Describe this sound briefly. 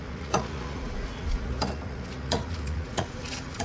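Kitchen scissors cutting through toasted bread: a string of about eight sharp, crunchy snips at uneven intervals, over a low steady hum.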